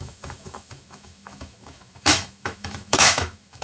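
Plastic bottom cover of an ASUS Transformer Book T100 keyboard dock pressed down by hand, its clips snapping into place. Faint clicks come first, then two sharp snaps about two and three seconds in, the second the loudest.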